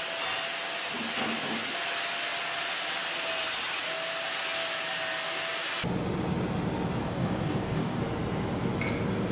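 A rag wiping dust and abrasive grit off a machine tool's metal guideway, a rubbing sound over a steady whirring hum. About six seconds in, the sound changes abruptly to a different, lower steady noise.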